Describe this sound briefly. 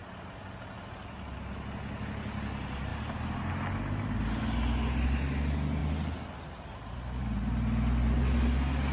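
Straight-piped diesel engine of a Peterbilt dump truck accelerating away through several gears. The exhaust note climbs and drops back at each shift, and it is loudest as the truck passes by.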